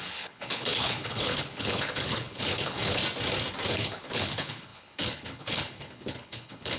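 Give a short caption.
Handling noises of a wooden large-format bellows camera: scattered knocks and clicks.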